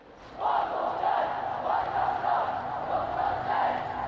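Many voices chanting together in unison, starting about half a second in and swelling and falling in long phrases.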